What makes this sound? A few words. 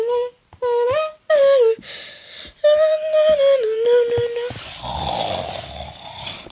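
human voice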